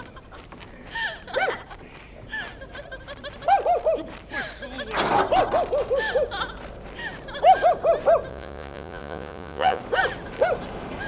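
High-pitched laughter, coming in about five runs of four to six quick 'ha's, with a breathy rush of air near the middle.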